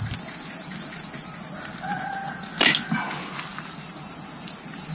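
Steady high-pitched insect chirring, with one sharp click about three seconds in.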